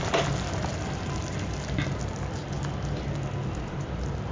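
Tamarind-based onion kuzhambu bubbling at a full boil in a stainless steel pot, a steady bubbling noise. A sharp click sounds about a third of a second in, and a fainter one about two seconds in.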